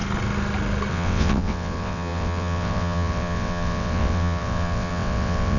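A small fishing boat's engine running steadily with a low, even drone. There is one brief knock a little under one and a half seconds in.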